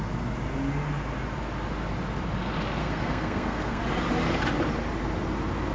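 Steady traffic noise with a low rumble. A rush of noise swells about two and a half to four and a half seconds in, with a sharp click near its peak.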